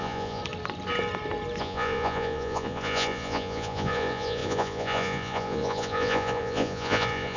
Lake of Piediluco, Umbria, Lapping and Bells
lapping, bells and fishing boat